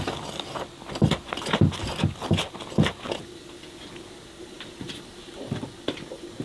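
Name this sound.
rooster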